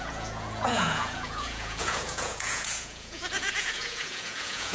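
A person's voice gives a short, bleat-like cry that falls in pitch about a second in, followed by a burst of noise.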